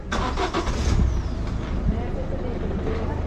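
A motor vehicle engine starting abruptly about a third of a second in, then running steadily with a low hum.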